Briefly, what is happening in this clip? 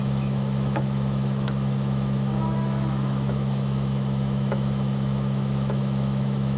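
A steady mechanical hum from some running machine, with an even low throb, fills everything at a constant level. A few faint knife taps on a wooden cutting board come through now and then as a cucumber is cut.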